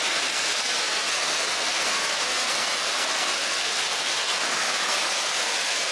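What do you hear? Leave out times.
Ocean surf: breaking waves and foam washing in the shallows, a steady rushing noise.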